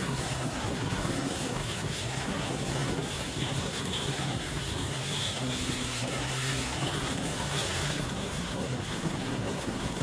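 Small engine of a CY50 mini foldable cultivator running steadily under load while its rotary tines, a blade set made for 7 hp tillers, deep-till the soil.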